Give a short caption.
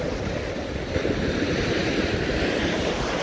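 Ocean surf breaking and washing up the beach, with wind buffeting the microphone in a steady rumble.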